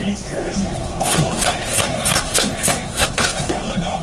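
A deck of oracle cards being shuffled by hand: a run of about ten quick, sharp card snaps starting about a second in and stopping just before the end.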